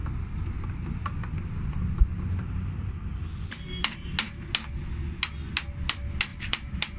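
Sharp metal-on-metal taps on diesel injection pump parts during reassembly, about ten of them, unevenly spaced, from about three and a half seconds in, over a steady low rumble.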